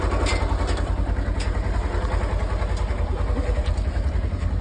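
Side-by-side utility vehicle's engine idling with a steady low throb, with a few light clicks over it near the start.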